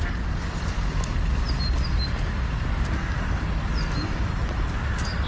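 Open-air park ambience: a steady low rumble, with a few short, faint high bird chirps scattered through it.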